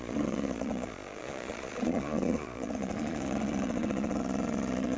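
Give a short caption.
Enduro dirt bike engine heard from on board, revving up and down in short bursts of throttle.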